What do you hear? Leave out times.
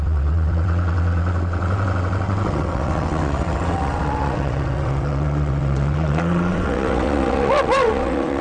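Duramax V8 turbo-diesel in a converted Humvee at full-throttle launch, heard from inside the cab.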